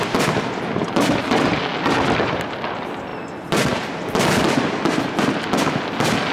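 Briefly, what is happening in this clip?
Aerial firework shells bursting in quick succession: repeated sharp bangs, each trailed by dense crackling.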